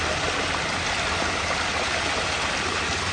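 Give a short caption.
Water swirling and rushing steadily down a whirlpool vortex.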